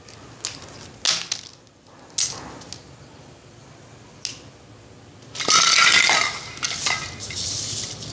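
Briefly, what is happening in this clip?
Craft tools and materials being set down and handled on a tabletop: scattered light clicks, knocks and clinks.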